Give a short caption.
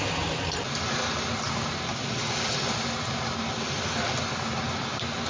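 Moong dal fritters deep-frying in hot oil in a steel kadai: a steady sizzle with many small pops and crackles.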